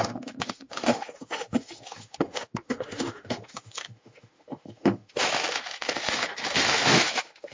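A cardboard shipping case being opened by hand: a run of crackles and snaps as the taped flaps are pulled apart, then two long rustles of packing paper being pulled out, about five and a half and six and a half seconds in.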